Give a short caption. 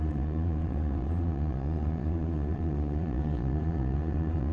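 Airbus A320 cabin noise in flight after take-off: steady engine drone and airflow, with a strong low hum and a few steady tones that do not change.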